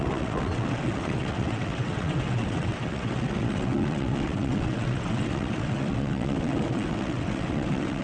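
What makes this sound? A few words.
thunderstorm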